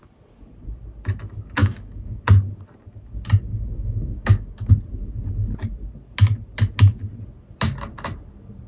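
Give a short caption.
Irregular small clicks and taps of hands working the metal and plastic parts of an AM5 CPU socket on a motherboard as the processor is seated and the socket's load plate and lever are closed.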